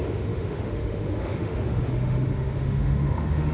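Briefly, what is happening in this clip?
A city tram running along street tracks amid steady road traffic, with car tyres passing on a wet road.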